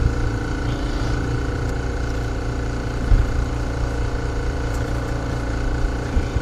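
Small air compressor running with a steady electric-motor hum, with a few faint ticks.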